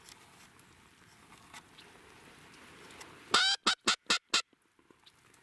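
Duck quacking close by: one longer quack, then four short, quick quacks, a little under three and a half seconds in, over faint background noise.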